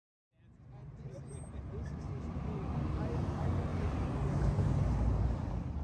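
Outdoor urban ambience fading in about half a second in and growing louder: a steady low rumble of traffic noise with faint voices.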